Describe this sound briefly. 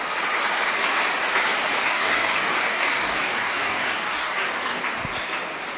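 Congregation applauding.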